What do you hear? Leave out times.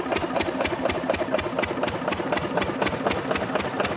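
Single-cylinder Lister-type stationary diesel engine running steadily on LPG from a domestic gas cylinder, with a fast, even beat of firing strokes as it belt-drives a borewell irrigation pump.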